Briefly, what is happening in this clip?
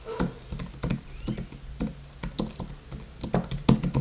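Computer keyboard typing.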